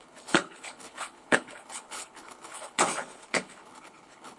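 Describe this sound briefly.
A basketball bouncing on pavement.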